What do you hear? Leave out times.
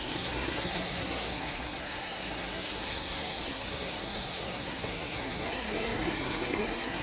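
Go-kart engines running while lapping an indoor track, heard from a moving kart, their pitch drifting up and down with the throttle.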